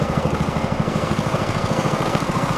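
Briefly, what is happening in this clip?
Small Champion gasoline engine driving a boat's mud motor, running steadily under way.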